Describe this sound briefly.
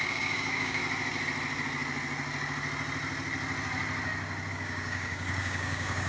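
Heavy diesel engine of a Hino semi-trailer truck running steadily under load as the truck pulls slowly past, with a whine above the low engine note.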